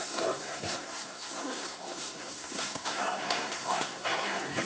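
Korean wild mountain greens sizzling as they stir-fry in a hot nonstick frying pan, with a wooden spatula scraping and pushing them around the pan.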